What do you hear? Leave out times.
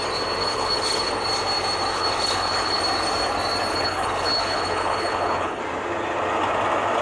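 Pair of DB class 218 diesel locomotives rolling slowly past at low speed, their wheels squealing on the track in a steady high tone.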